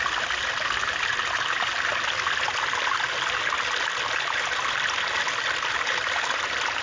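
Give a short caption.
Small mountain stream trickling and splashing down over mossy rocks: a steady, even rush of running water.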